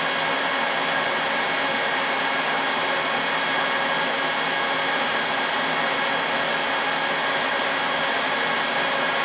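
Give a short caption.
Small electric motor running steadily with an even hiss and a few faint steady whining tones.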